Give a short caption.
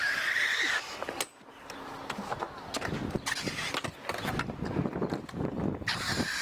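Stunt scooter wheels rolling on smooth concrete, with repeated sharp clacks of the deck and wheels hitting the ground, in several short pieces broken by sudden cuts.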